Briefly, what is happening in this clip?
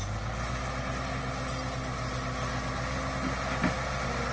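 BEML BD65 crawler bulldozer's diesel engine working under load as the dozer pushes soil with its blade.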